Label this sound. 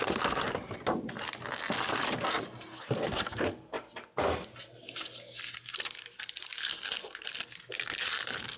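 pack wrapper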